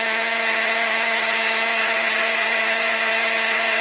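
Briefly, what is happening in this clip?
Electric juicer's motor running at a steady high speed.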